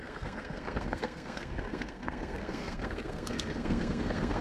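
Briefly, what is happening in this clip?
Mountain bike riding fast down a rough dirt trail: tyres rumbling over dirt and rocks, with frequent knocks and rattles from the bike.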